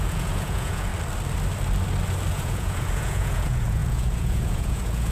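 A car driving through heavy rain, heard from inside the cabin: a steady low rumble of engine and tyres on the wet road under the hiss of rain hitting the car.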